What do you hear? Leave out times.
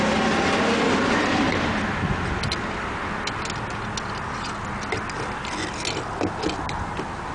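Light metal clicks and taps from handling and fitting the steel parts of a RUIXIN PRO knife sharpener's clamp and guide rod.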